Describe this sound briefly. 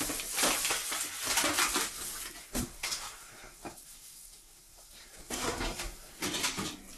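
Kitchen clatter of groceries and containers being set down and put away: a run of knocks and rattles.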